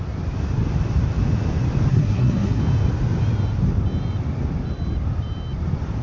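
Airflow rushing over the microphone while flying under a paraglider, a steady low rumble. About halfway through, a flight variometer gives a short run of high, even beeps, and a couple of sharp rustles come near the end.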